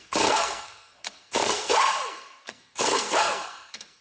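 Impact wrench hammering in three bursts of about a second each, its motor pitch rising and falling with each trigger pull, as it breaks loose the tightly torqued cylinder head bolts.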